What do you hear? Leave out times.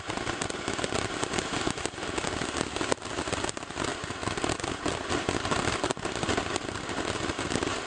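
Svea 'San Francisco' multi-effect firework fountain burning: a steady, hissing spray of sparks, with scattered sharp crackles and pops from small bursting stars throughout.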